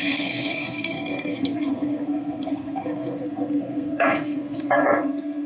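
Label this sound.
sizzling oil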